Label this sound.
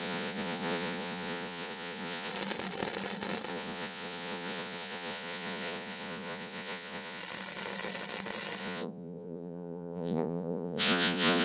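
grinder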